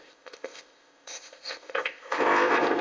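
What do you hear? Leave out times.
Handling noise from working with parts on a workbench.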